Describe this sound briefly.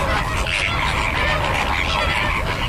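A flock of greater flamingos honking, many calls overlapping without a break.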